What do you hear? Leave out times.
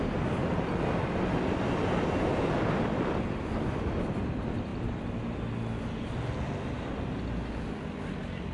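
Motorcycle riding noise: heavy wind rush on the bike-mounted microphone over the engine and tyres.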